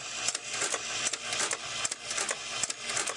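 Automatic wire cutter running as it feeds and cuts 22-gauge brass reed wire: a steady mechanical whir with a regular run of sharp clicks from the cutting action.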